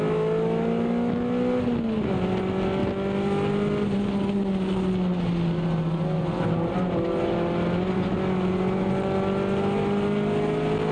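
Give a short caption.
Toyota Celica GT's four-cylinder engine working hard through an autocross run, heard from inside the cabin. Its pitch rises and falls with the throttle.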